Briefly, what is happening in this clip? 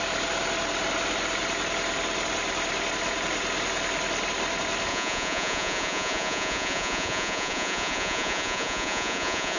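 Band sawmill running steadily between cuts: a constant machine drone with a few steady tones, unchanging in pitch and level.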